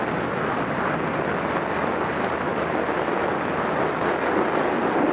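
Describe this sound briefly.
Wind rushing over the microphone of a camera on a moving motorcycle, steady throughout.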